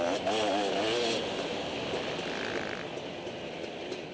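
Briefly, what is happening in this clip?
Motocross dirt bike engine revving hard on the track, heard close from a helmet-mounted camera. It comes in repeated surges, the pitch climbing and dropping as the rider works the throttle and gears, and eases off briefly between them.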